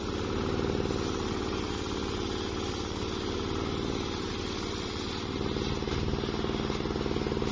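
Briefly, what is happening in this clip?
Homemade engine-driven table circular saw running steadily while a waru log is pushed through the blade and ripped into slabs: the engine drone and the blade cutting wood together.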